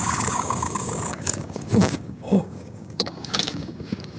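Small plastic Barbie toy fishing reel whirring with a rapid clicking for about the first second and a half, as line runs on a hooked fish. After that come scattered knocks and handling sounds of the rod against the kayak.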